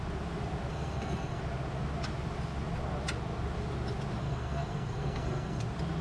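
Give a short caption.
Steady low mechanical hum in a workshop, with a few light clicks of a metal pick tool prying at a plastic sensor connector in an engine bay.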